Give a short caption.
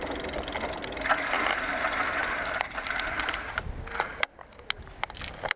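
Bicycle riding noise picked up by a handlebar-mounted action camera: a steady rumble of tyres rolling over tarmac and block paving, with frequent small rattles and knocks from the bike and camera mount.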